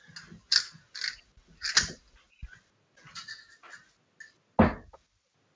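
Steel-tip darts pulled from a bristle dartboard, with light clicks and rustling, then a single dart hitting the board with a sharp thud about four seconds in.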